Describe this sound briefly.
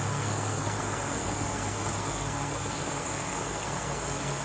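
Evening insect chorus of crickets: a steady high-pitched trill throughout.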